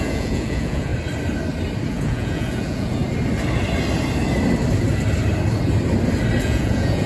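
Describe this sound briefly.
Intermodal freight train cars rolling steadily past close by: a continuous rumble and clatter of steel wheels on rail.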